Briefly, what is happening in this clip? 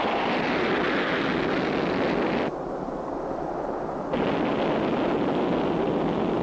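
Jet roar of a KC-135A's Pratt & Whitney J57 turbojets at high power, a steady rushing noise.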